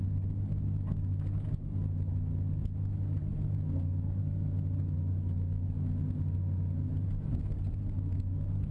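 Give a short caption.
CAT 330 hydraulic excavator's diesel engine running steadily at working revs, heard from inside the operator's cab, with a few faint knocks.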